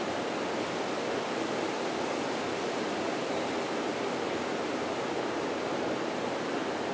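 Steady, even rushing noise with nothing standing out.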